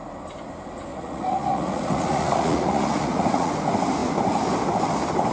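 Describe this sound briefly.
Southeastern Class 395 Javelin electric train passing close at speed.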